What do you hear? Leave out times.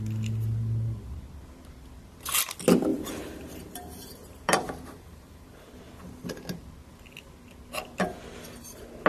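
Hand tools being handled on a steel table-saw top while a wooden block is measured and marked: scattered clicks, taps and light scratches from a tape measure, a pen and a metal square.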